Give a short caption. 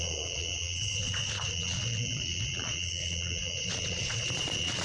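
Chorus of night insects trilling steadily at two high pitches.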